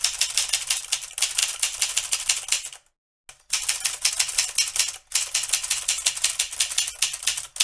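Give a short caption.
Manual typewriter typing: rapid runs of clacking key strikes broken by short pauses.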